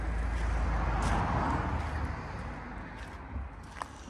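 A motor vehicle passing on a nearby road: a rushing noise with a deep rumble that swells to a peak about one and a half seconds in, then fades away. Near the end come a light click and a sharp knock.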